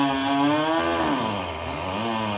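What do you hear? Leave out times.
Two-stroke chainsaw running at high revs, its pitch dipping and recovering again and again as it cuts into wood.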